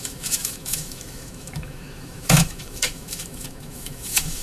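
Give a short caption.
Trading cards and their packaging being handled on a table.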